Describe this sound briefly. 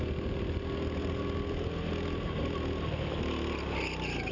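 Go-kart engine heard from on board, running at high revs.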